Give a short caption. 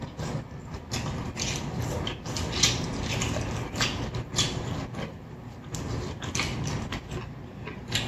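Close-miked eating: chewing, with frequent short clicks of cutlery against dishes.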